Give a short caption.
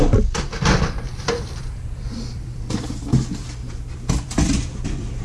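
Unpacking noise: plastic wrapping crinkling, styrofoam packing rubbing and squeaking, and the glass lid and box being handled in a run of irregular rustles and light knocks.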